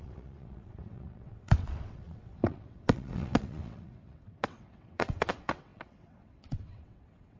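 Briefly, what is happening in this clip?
Fireworks display.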